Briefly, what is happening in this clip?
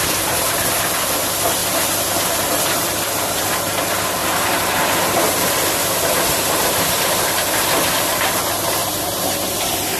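Tractor-powered corn thresher running, a loud, steady mechanical noise with a hiss over the tractor engine.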